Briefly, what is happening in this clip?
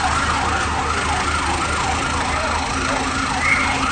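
Emergency vehicle siren in a fast yelp.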